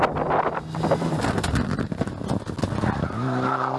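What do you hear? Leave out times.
Rally cars driven flat out one after another, engines revving hard and dropping back through gear changes, with short sharp cracks from the exhausts.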